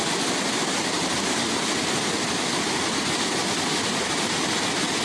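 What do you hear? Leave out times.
Victoria Falls.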